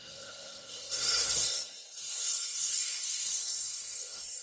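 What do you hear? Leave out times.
Green marble ground against a spinning abrasive disc on a motor-driven shaft: a harsh, hissing grind that cuts in and out as the stone is pressed to the wheel and pulled away.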